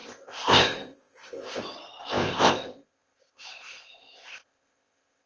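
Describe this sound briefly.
A karateka performing a kata alone: a run of short, sharp, forceful exhalations timed with the techniques, with the snap of the gi and bare feet on foam mats, plus a few longer hissing breaths.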